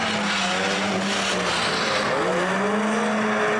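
Banger-racing cars' engines revving in a pileup. The engine pitch swings up and down and climbs again about two seconds in, over a steady wash of engine and track noise.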